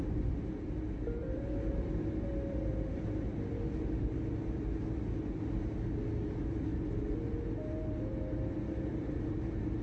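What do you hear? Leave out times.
Inside a moving car at highway speed: a steady rumble of tyres on the road and wind, with a constant low drone.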